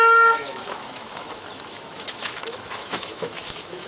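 A wind instrument holds one long steady note that cuts off about half a second in, followed by faint outdoor crowd ambience with a few soft knocks.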